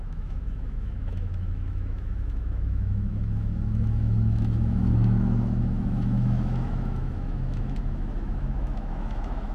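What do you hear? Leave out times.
Road traffic: motor vehicles passing on a street.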